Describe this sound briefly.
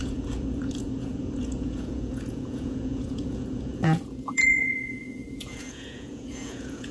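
Metal spoon clicking against a cereal bowl and crunchy Fruity Pebbles being chewed, scattered small clicks over a steady low hum.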